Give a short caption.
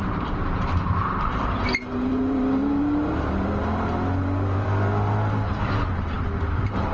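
BMW M3 E92 GT4's V8 engine heard from inside the cockpit at racing speed, the revs repeatedly climbing and falling back through the corners and gears.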